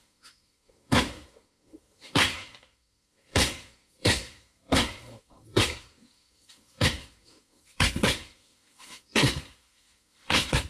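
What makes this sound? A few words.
impacts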